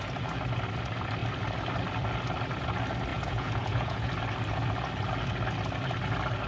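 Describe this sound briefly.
Whole chicken deep-frying in a pot of hot oil, the oil bubbling and sizzling steadily.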